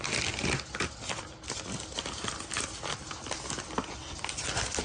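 Brown paper mailer crinkling and rustling in the hands as it is opened and a book is slid out, a run of irregular crackles.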